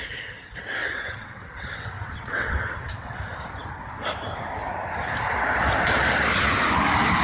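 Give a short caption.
A car driving past on wet pavement.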